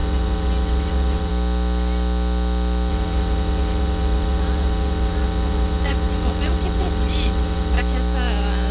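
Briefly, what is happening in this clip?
Loud, steady electrical mains hum in the sound system's feed, with faint voices and scattered small clicks under it.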